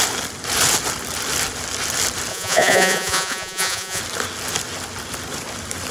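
Crinkling, rustling handling noises in irregular bursts, with one louder crunch about two and a half seconds in, followed by small scattered crackles.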